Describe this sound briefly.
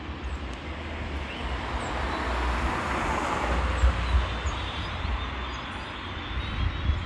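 Outdoor background noise.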